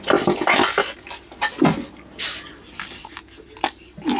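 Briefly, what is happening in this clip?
Foil trading-card pack wrapper rustling and being torn open and crinkled by hand.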